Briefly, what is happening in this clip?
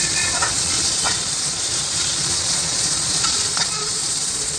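Chopped onions, green chillies and fresh fenugreek leaves sizzling in hot oil in a metal kadai while a ladle stirs them, with a steady hiss and scattered clicks of the ladle scraping the pan.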